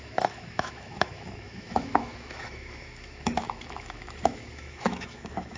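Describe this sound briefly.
Wooden spoon stirring caramel syrup in a saucepan, with irregular knocks and scrapes of spoon against pot, a few of them louder.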